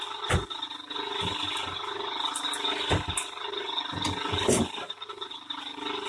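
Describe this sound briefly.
A compressor used as a vacuum pump runs steadily with a regular pulsing hum, drawing vacuum on a bagged wing mould. Over it come knocks of heavy weight blocks being set down on the mould.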